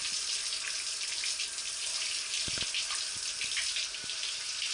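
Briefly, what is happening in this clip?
A few faint knocks.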